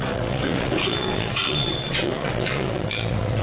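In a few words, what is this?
dishes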